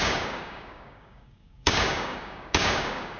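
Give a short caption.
Three handgun shots.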